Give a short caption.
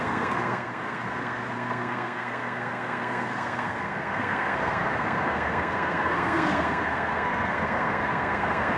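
Steady road noise of a car driving at speed on a dual carriageway, heard from inside: tyre roar and engine hum, with other cars passing alongside.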